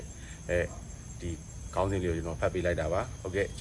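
A man speaking in Burmese with a short pause about a second in, over a steady high drone of crickets.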